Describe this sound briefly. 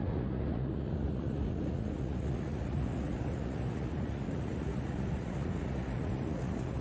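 Steady rush of fast, churning water pouring through a lake spillway inlet, with wind buffeting the microphone.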